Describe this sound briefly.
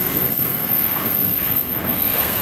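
Freight train of container flats and open-top wagons rolling past close by: a loud, steady rumble and clatter of steel wheels on the rails, with wheels squealing at times.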